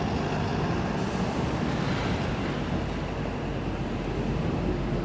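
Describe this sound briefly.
City street traffic: road vehicles running past in a steady wash of noise.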